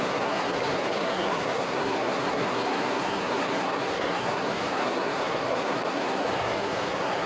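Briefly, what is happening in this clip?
A river running over shallow rocky rapids: a steady rush of water.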